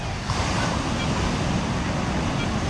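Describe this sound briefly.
Ocean surf washing onto a beach, with wind on the microphone.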